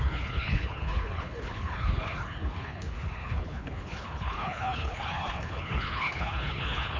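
Many voices calling and shouting at once across a sports field, players and sideline spectators during play, over an irregular low rumble.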